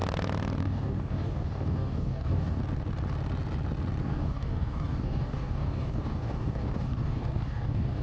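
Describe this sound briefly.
Harley-Davidson Breakout's V-twin engine running at highway speed, a steady deep drone under rushing air.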